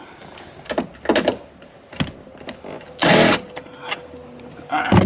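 Cordless drill-driver spinning in a short burst of about half a second, a little past halfway, backing out a 10 mm bolt from a rear seat side-panel bracket. Scattered clicks and knocks come before it, and another short loud burst follows near the end.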